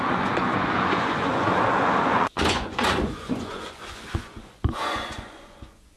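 A steady outdoor rush of noise, then a sudden cut to a door being pushed open in a small room, with a few knocks and clicks from the door and its handle.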